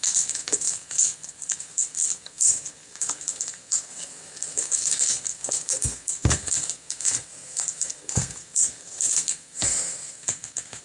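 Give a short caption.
Irregular crinkling, rustling and clicking of a foil booster-pack wrapper and trading cards being handled, with a few louder crackles along the way.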